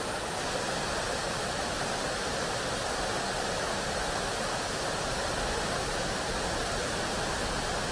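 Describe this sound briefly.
Water of an 'upside-down' waterfall fountain splashing and rushing in a steady stream.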